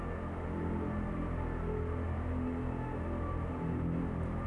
Chemin vert - PIPE SOUNDSCAPE
soundscape heard through a long plastic pipe on a construction site. No FX just a bit of noise filtering.